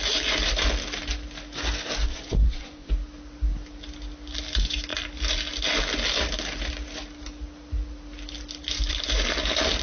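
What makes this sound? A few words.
card pack wrapper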